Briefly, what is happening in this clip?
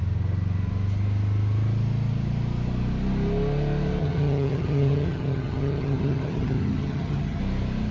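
Off-road vehicle's engine running at low speed, its note rising and falling with the throttle as it crawls up over rock.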